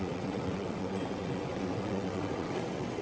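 Steady roaring hum of a gas stove burner alight under a wok, with kitchen fans running. Nothing starts or stops.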